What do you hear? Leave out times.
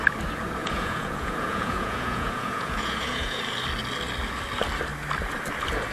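Water rushing and splashing along the hull of a six-person outrigger canoe running with river swell, with wind rumbling on the head-mounted camera's microphone.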